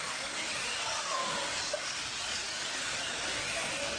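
Several 1/10-scale electric R/C buggies and trucks racing on an indoor dirt track: a steady hiss of motor whine and tyres on dirt, with faint whines gliding up and down in pitch as the cars speed up and brake.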